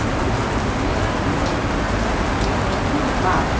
Zadar, Gradska uprava zadar, Kroatien - Rain
Strong rain and snippets of conversations